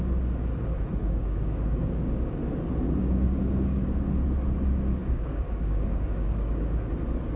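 Car driving on a road: a steady low rumble of engine and tyres, with a steady hum that comes in for a couple of seconds around the middle.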